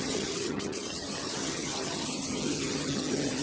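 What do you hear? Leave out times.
Paint being sprayed onto a restored steel wheel.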